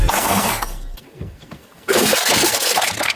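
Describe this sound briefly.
A car tyre rolling over and crushing small objects, among them aluminium drink cans: a series of short, loud crunching bursts, about five in all, over the low rumble of the car's engine running.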